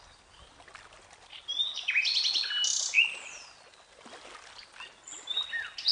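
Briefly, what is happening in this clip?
A songbird singing faintly.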